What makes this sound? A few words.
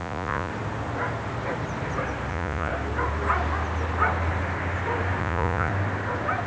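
animal calls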